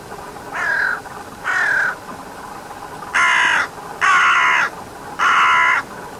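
A crow cawing five times: two fainter caws, then three louder ones in quick succession.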